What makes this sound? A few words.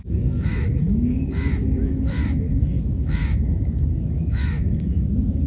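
crow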